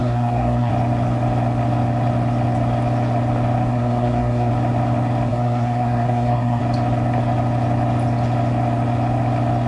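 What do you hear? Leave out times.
Steady electrical hum of running reef-aquarium equipment such as the return pump and powerheads, a constant low drone with a higher overtone, with a few faint tiny ticks.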